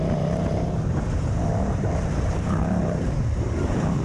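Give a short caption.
Adventure motorcycle engine running off-road under changing throttle, its pitch rising and falling.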